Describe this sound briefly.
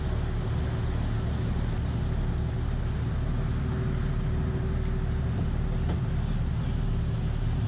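Charter fishing boat's engines running steadily under way.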